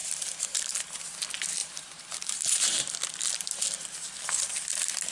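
Thin clear plastic sleeve crinkling as it is handled: a run of irregular crackles.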